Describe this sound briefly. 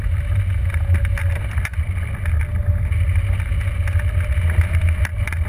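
Rushing airflow buffeting the microphone of a wing-mounted camera on a hang glider in flight. It is a loud, steady rush, heaviest in the low end, with scattered gusty crackles and a faint thin tone wavering slightly underneath.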